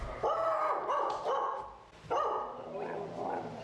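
A dog barking at someone arriving: two runs of short barks, the first starting about half a second in, the second just past the middle.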